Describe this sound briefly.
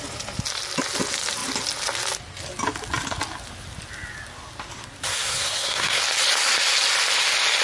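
Pieces of rohu fish sizzling as they fry in hot mustard oil in a wok, with a few clicks of a metal spatula against the pan as the browned pieces are lifted out.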